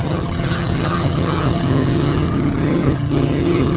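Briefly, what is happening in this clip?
Honda CRF230's single-cylinder four-stroke engine revving up and down as the dirt bike is ridden off-road, its pitch rising and falling constantly with the throttle.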